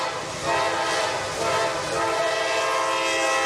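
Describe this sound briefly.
Locomotive air horns sounding long, loud multi-note chords, with the rumble of the train beneath.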